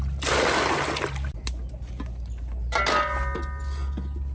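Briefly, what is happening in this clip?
Water poured in two loud splashing gushes over whole snakehead fish in a metal basin.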